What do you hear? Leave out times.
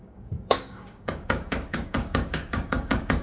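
A plastic container of whipped butter rapped quickly and repeatedly on a wooden cutting board to settle and pack the butter down.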